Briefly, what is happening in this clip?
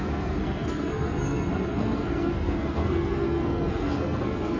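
Inside a London Underground Central line 1992 Stock carriage pulling out of a station: a steady low rumble and rattle of the car on the track, with a faint motor whine rising in pitch as the train picks up speed.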